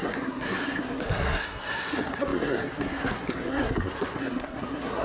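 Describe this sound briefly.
Mountain bike being ridden over a dirt singletrack: steady tyre noise with the bike rattling, and a few heavy low thumps as it hits bumps in the trail.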